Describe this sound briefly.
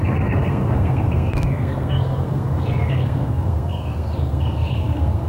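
Outdoor ambience: birds chirping again and again over a steady low rumble.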